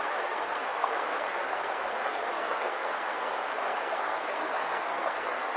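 Flowing stream water making a steady, even rushing.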